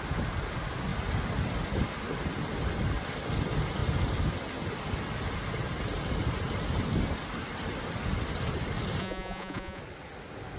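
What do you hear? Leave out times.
Heavy truck driving through deep floodwater: a low engine rumble under a continuous rush of water thrown up by its wheels.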